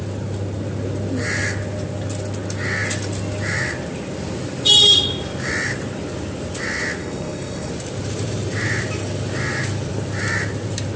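A crow cawing over and over, about ten short caws in loose runs, with one brief, louder shrill call a little after four and a half seconds in. A steady low hum runs underneath.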